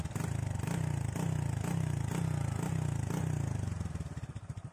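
Honda EX5's single-cylinder four-stroke engine running through an aftermarket KSR exhaust silencer. It is revved for about four seconds in quick rising-and-falling pulses, then drops back to idle.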